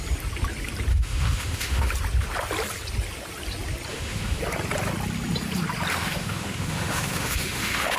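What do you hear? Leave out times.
Shallow stream water trickling and splashing around stones being stacked to dam it.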